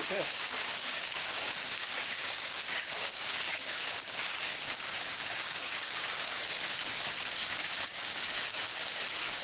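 Hailstorm: rain and hail coming down steadily, a dense hiss with a few sharper hits scattered through it.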